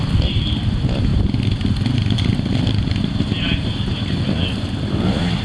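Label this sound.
motorcycle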